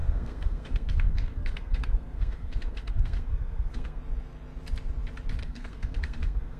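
Typing on a computer keyboard: three short runs of quick keystrokes with brief pauses between them, as login details are entered, over a faint steady low hum.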